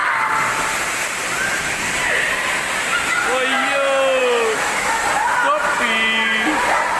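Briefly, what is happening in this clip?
Tipping bucket on a water-play tower emptying its load: a steady cascade of water pours down and splashes into the pool. Swimmers shout and call out over it in the indoor pool hall.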